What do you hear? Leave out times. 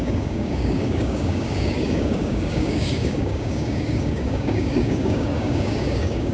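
Double-stack intermodal freight train rolling past: a loud, steady rumble of steel wheels on rail.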